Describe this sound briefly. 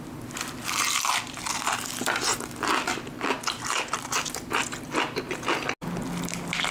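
Close-miked eating: big bites and chewing of a burger.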